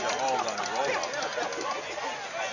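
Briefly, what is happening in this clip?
Football crowd in the stands: sharp claps and shouts mixed together.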